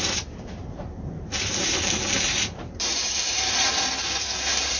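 Electric arc welding: the arc crackles and sizzles, stopping for about a second shortly after the start and again briefly near 3 s as the arc breaks between runs.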